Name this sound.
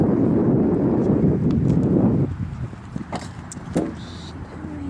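wind noise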